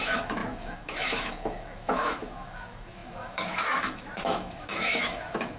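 Metal spoon scraping and clinking against a metal kadai as cooked greens are scooped out onto a plate: about six short scrapes, the loudest about three and a half seconds in.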